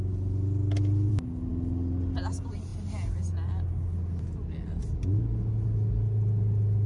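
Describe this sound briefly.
Car cabin noise while driving: a steady low engine and road rumble, with the engine note climbing in pitch several times as the car accelerates.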